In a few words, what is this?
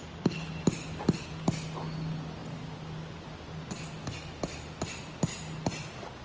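hammer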